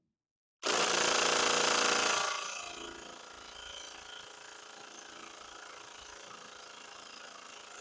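Craftsman R+P 20 V cordless impact driver hammering on a lug nut torqued to about 100 ft-lb. It starts about half a second in and is very loud for about a second and a half, then runs on much more quietly and steadily before cutting off near the end.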